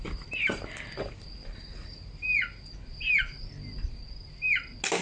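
A single sharp snap of a spring-powered airsoft pistol being fired, about four and a half seconds in. Before it, a bird gives short downward-hooked chirps about once a second over a steady high trill of crickets.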